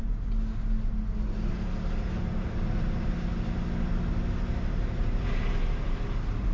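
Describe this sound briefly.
Tow truck's engine running while it drives along a winding road, its pitch rising and falling as the revs change.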